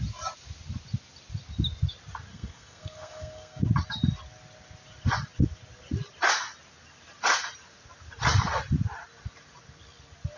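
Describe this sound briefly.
Long-pole sickle (egrek) cutting fronds high in a tall oil palm: a string of irregular dull thuds and several sharp cracks.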